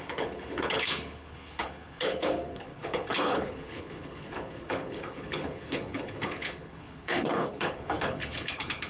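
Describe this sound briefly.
Screwdriver and sheet-steel server parts being handled during disassembly: scattered clicks and metal knocks.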